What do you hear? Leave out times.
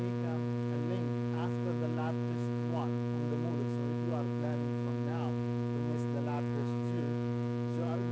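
Steady electrical mains hum in the recording's audio chain, with faint scattered background sounds over it.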